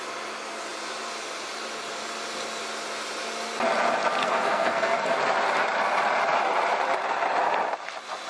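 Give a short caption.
A metal shovel scraping across the road and scooping spilled flower bulbs, in separate strokes.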